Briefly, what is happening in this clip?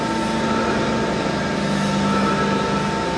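Railway locomotive turntable rotating, its drive and running gear giving a steady whine over a continuous rumble.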